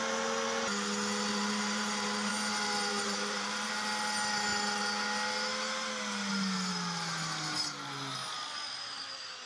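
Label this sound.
marble cutter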